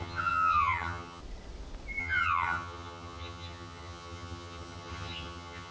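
Two cow-elk mews, nasal calls that slide steeply down in pitch, each under a second long. The second comes about one and a half seconds in, is louder, and opens with a short level note before it drops.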